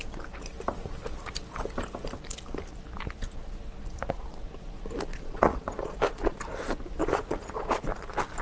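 Close-miked eating sounds: a bite into a piece of spicy braised chicken (dakbokkeumtang), then chewing with many small wet clicks. The clicks grow denser and louder in the second half.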